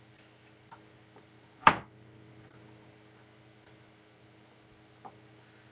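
Plastic LEGO bricks clicking as they are handled and pressed onto a small build: a few faint clicks and one sharp click about one and a half seconds in, over a low steady hum.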